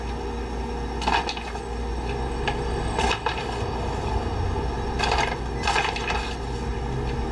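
A spoon scooping powdered milk from a plastic bag and tapping it into a glass blender jar: a few scattered light clicks and scrapes over a steady low hum.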